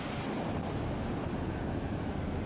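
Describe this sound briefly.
Ocean surf breaking and washing up onto a sandy beach, a steady rush of waves.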